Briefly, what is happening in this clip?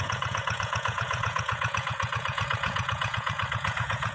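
Single-cylinder diesel engine of a walk-behind two-wheel tractor running steadily while it pulls a furrowing and seeding implement through tilled soil. Each firing comes through as a rapid, even beat.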